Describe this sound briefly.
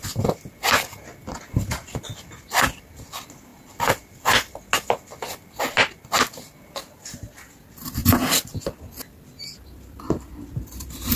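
Kitchen knife cutting raw peeled potatoes into chunks, each cut ending in a sharp knock of the blade on a wooden cutting board. About a dozen irregularly spaced cuts.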